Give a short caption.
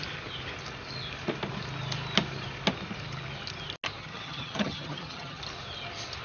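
Hands washing small fruits in a steel bowl of water: splashing and sloshing, with a few sharp taps as fruits are handled and dropped into a plastic basket. Birds chirp faintly in the background.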